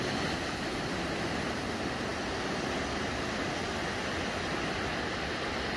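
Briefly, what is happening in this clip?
Small surf waves washing up the sand, heard as a loud rushing noise with wind on the microphone.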